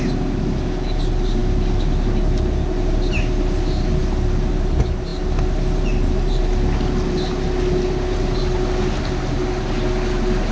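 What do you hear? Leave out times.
Canal boat's motor running steadily, a constant hum under a low, fluctuating rumble of wind on the microphone.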